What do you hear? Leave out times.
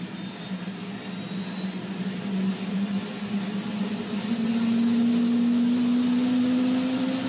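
Helicopter turbine engine starting and spooling up.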